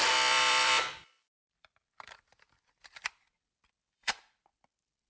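A loud, harsh electric buzz with a sudden start and stop, lasting about a second, like a security door buzzer. A few faint clicks and knocks follow.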